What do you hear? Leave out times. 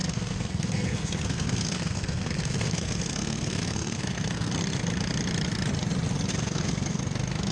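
Briggs & Stratton LO206 four-stroke single-cylinder kart engine idling steadily, with other kart engines running close by.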